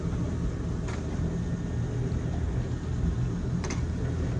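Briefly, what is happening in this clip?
Motorboat engine running steadily at trolling speed, a constant low drone, with a few brief clicks over it.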